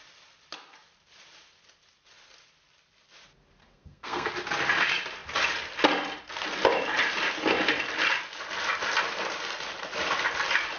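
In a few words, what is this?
plastic bag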